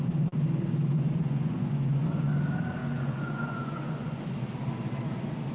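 A steady low rumble, broken by a brief dropout under half a second in.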